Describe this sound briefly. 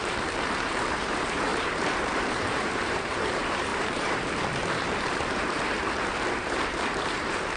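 Audience applauding.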